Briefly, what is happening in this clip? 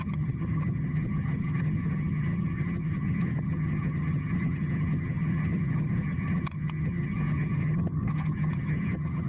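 Mountain bike rolling fast down a dirt singletrack trail: a loud, steady low rumble of tyres and wind, broken by many small knocks and rattles from bumps in the trail.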